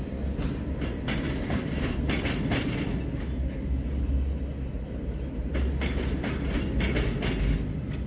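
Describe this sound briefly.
Freight train of tank cars and covered hopper cars rolling past close by: a steady deep rumble of wheels on rail, with frequent clicks and clacks as the wheels cross rail joints.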